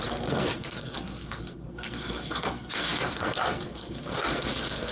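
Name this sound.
book pages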